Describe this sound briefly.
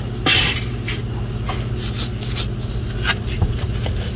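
Gloved hands mixing raw chicken feet with sliced ginger and garlic: scattered brief crinkles of the plastic glove and soft rustles of the wet meat, over a faint steady low hum.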